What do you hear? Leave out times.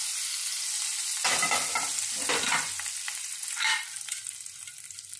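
Tadka of mustard seeds and dal in hot mustard oil: small clicks and taps in the pan.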